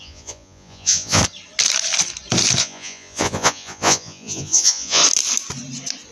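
Thin clear plastic wrapping crinkling and crackling as it is pulled and torn off a small boxed product, in irregular bursts.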